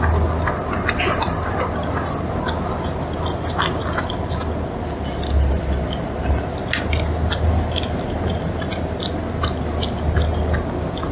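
Close-miked chewing of a mouthful of sushi: soft, wet mouth clicks and smacks, scattered irregularly over a low steady hum.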